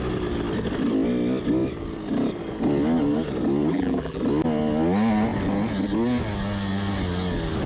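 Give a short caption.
85cc two-stroke dirt bike engine running hard. Its pitch climbs and falls again and again as the throttle is opened, shifted and chopped, with brief dips when the throttle is rolled off.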